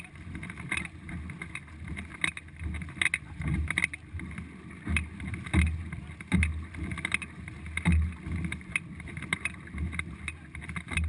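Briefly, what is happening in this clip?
Four-paddler racing canoe under way.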